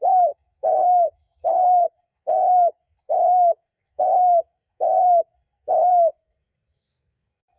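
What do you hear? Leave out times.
Spotted dove cooing.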